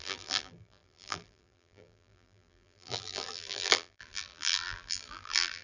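Scattered light scrapes, clicks and knocks of hand work at a stopped miter saw. The sharpest click comes about three and a half seconds in.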